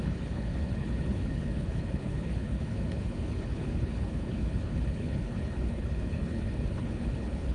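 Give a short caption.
Steady low rumble of an Airbus A380's engines and rushing air, heard inside the cabin during the climb after takeoff.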